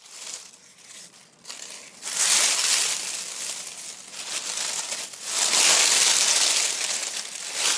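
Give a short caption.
A crackling, rustling noise with no tune or steady tone, swelling and fading a few times.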